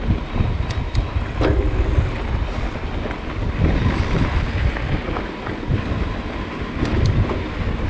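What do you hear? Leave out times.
Wind buffeting the camera microphone while a mountain bike rolls over a gravel dirt road, with the low rumble and crunch of tyres on loose stones.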